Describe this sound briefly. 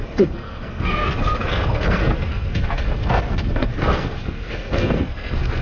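Wind buffeting the action-camera microphone while the Deviate Claymore mountain bike's tyres run over dirt and rock, with constant rattles and knocks from the bike on the rough descent.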